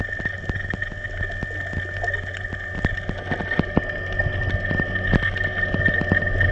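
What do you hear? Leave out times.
Underwater sound.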